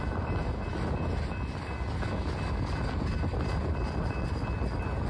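Freight train of autorack cars rolling past at a grade crossing: a steady rumble of steel wheels on the rails, with the crossing bell ringing over it.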